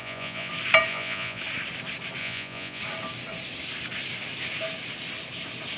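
Folded paper towel rubbing flaxseed oil over the inside of a carbon steel skillet: a steady dry scrubbing. A single sharp knock about half a second in.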